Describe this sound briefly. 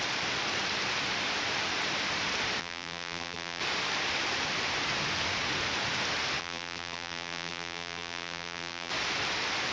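Heavy rain falling steadily on standing water and leaves.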